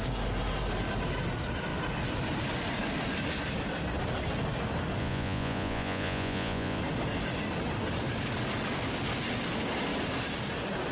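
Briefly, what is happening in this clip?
Norfolk Southern freight train passing close by: a loud, steady rush and clickety-clack of freight-car wheels over the rails.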